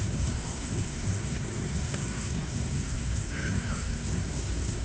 Châtillon-sur-Seine, France - Storm
During this evening, it's an hot and threatening athmosphere. A violent storm is brewing on the horizon. There's a lot of locusts and mosquitoes. During this night, we had 7 dangerous storms, whose 2 were enormous, and 2 storms again in the morning. Exhausting !